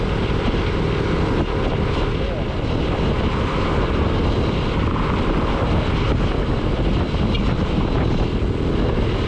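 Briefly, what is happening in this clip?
Wind rushing over the microphone of a moving motorcycle, with the engine running underneath at cruising speed.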